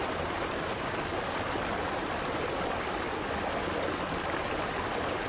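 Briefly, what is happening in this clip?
Steady rush of flowing water.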